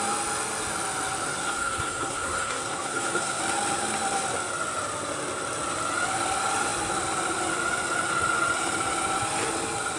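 1:14 scale RC Zetros 6x6 truck driving under load, its electric drive motor and gearbox giving a steady whine that wavers slowly up and down in pitch as the speed changes.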